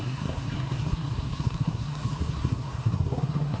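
Small motorcycle engines running close by, a rapid low putter, with faint voices behind. The sound cuts off suddenly near the end.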